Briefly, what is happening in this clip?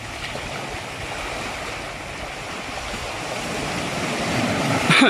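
Steady wash of water and wind.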